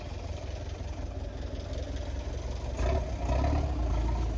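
Tata goods truck's diesel engine idling, with a steady low rumble that grows louder about three seconds in.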